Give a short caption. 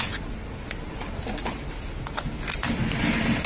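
Small clicks of a rotary air-rifle pellet magazine being worked, with lead pellets pressed into its chambers by a pellet pusher.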